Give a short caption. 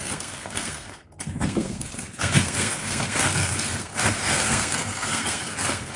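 Clear plastic wrapping crinkling and rustling as it is handled and pulled off a hard-shell suitcase.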